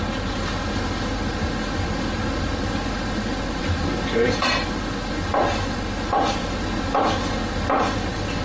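Knife cutting a rolled cylinder of dough into pieces on a wooden cutting board: about six sharp knocks of the blade on the board, roughly one a second, starting about halfway through, over a steady background hum.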